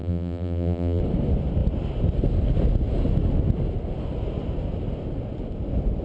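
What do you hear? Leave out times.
Wind from a paraglider's forward flight buffeting the camera microphone.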